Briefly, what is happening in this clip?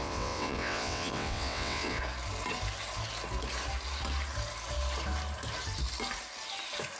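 Raw marinated chicken pieces sizzling in a hot non-stick frying pan while a spatula stirs and turns them, scraping and knocking against the pan in irregular clacks.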